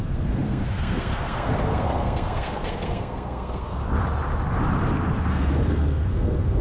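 Wind buffeting the microphone with a steady low rumble, while a rushing noise swells up about half a second in and fades away near the end.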